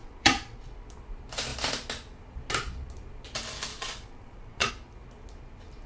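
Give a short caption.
Go stones being set down on a Go board one after another to replay a sequence of moves: about ten sharp clicks at uneven intervals.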